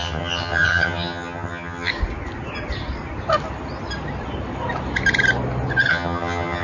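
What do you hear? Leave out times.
Rainbow lorikeets calling in short, shrill screeches, scattered irregularly throughout, over a steady low rumble.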